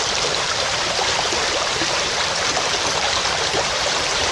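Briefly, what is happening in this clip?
Small stream rushing steadily over its bed.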